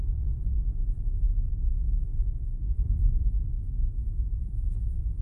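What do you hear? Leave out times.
Steady low rumble of a car in motion, heard from inside the cabin: engine and tyre noise with no clear changes.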